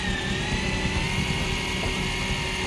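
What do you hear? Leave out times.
Electric fishing reel's motor winding in line with a steady high whine.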